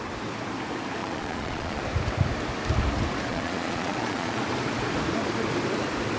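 Rushing water of a rocky hill stream spilling over boulders in small cascades, a steady noise.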